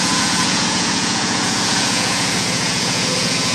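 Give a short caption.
Stationary single-cylinder diesel engine running steadily, driving a band sawmill by belt.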